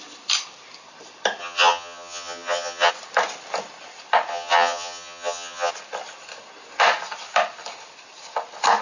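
Cross-head screwdriver unscrewing screws from a subwoofer's back panel: irregular light clicks and ticks of metal on screw heads, with a couple of sharper clicks near the end.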